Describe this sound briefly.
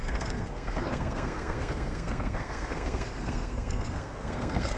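Mountain bike descending a dirt and rock trail, heard from a camera on the rider: a steady rush of wind on the microphone and tyres rolling on dirt.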